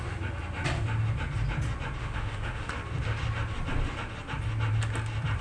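A dog panting steadily over a low hum.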